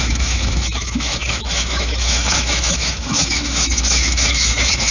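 Baseball trading cards being slid and fanned apart by hand: faint rubbing of card stock on card stock, with soft scattered ticks of card edges.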